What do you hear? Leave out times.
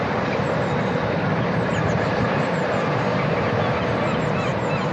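Distant port and traffic noise: a steady rumble with a faint steady hum, and scattered faint bird chirps over it.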